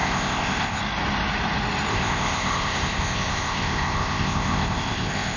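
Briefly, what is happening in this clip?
Sakpatana tracked rice combine harvester running steadily while harvesting: the engine and threshing machinery run together, with a thin high whine wavering slightly above them.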